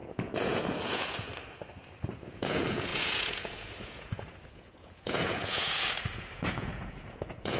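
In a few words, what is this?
fireworks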